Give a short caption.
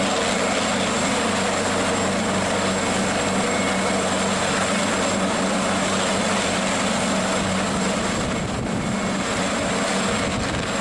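AgustaWestland AW139 helicopter running on the ground with its twin turboshaft engines and rotors turning: a steady, unchanging rotor and engine noise with a thin high turbine whine over it.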